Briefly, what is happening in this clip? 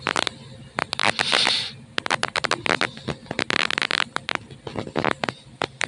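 Handling noise: irregular scratchy rustles and sharp clicks of the camera being held and moved close to its microphone.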